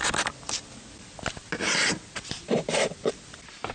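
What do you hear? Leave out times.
Irregular rubbing, scraping and clicking handling noises from a hand brushing over the car's seat upholstery and interior trim.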